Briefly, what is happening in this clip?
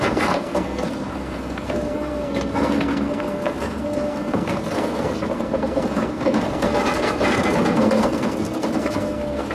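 Excavator's diesel engine and hydraulics running steadily with a wavering whine, while an Atlas Copco DP2800 demolition pulveriser crushes concrete: bursts of cracking and crunching several times.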